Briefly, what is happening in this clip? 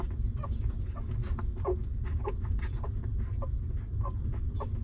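A litter of newborn puppies suckling at their mother: many small wet sucking clicks and brief faint squeaks, over a steady low hum.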